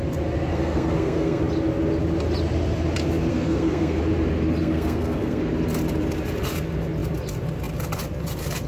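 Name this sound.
vehicle engine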